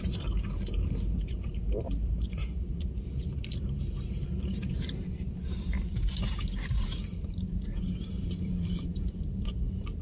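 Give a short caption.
A person chewing french fries, faint wet mouth noises and small clicks, in a car's closed cabin.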